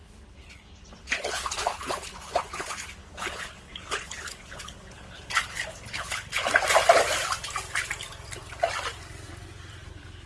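A hooked fish splashing at the water's surface while it is reeled in, in several irregular bursts, the loudest about six and a half seconds in.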